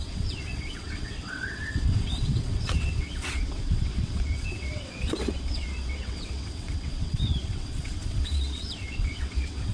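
Wild birds chirping outdoors, short scattered calls throughout, over a steady high-pitched tone, with a few sharp clicks, the loudest about four and a half seconds in.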